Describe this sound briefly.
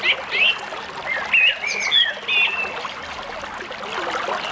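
Steady rush of flowing creek water.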